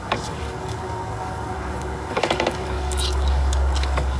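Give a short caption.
Long nails clicking and tapping as fingers pick meat from a piece of food.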